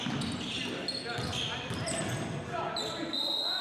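Live basketball game sound in a large gym: the ball bouncing on the hardwood, sneakers squeaking on the floor, with a longer squeak about three seconds in, and players' voices calling out, all with the hall's echo.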